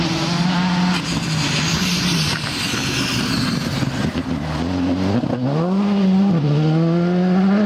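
Škoda Fabia R5 rally car's turbocharged four-cylinder engine at high revs on a gravel stage, with the hiss of gravel thrown up by the tyres. The revs drop about four seconds in, then climb again hard as the car accelerates away, and the engine sound falls off suddenly near the end.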